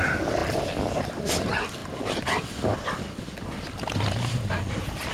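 Golden retrievers playing and wrestling in snow, with wind buffeting the microphone. A brief pitched whine comes near the start, with scuffling through the rest.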